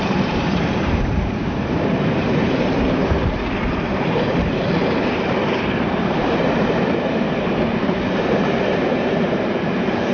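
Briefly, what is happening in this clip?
Diesel trains passing close by: engine running under power together with the noise of the wheels on the rails.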